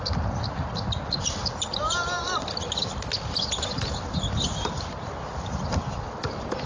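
Basketball bouncing on a court: an irregular run of sharp bounces and knocks, with a brief high squeak about one and a half seconds in, over a steady low rumble.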